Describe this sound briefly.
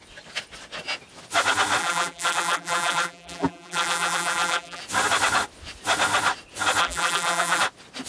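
Graco airless paint sprayer at work, a hiss with a steady hum that cuts in and out many times as the spray gun is triggered on and off.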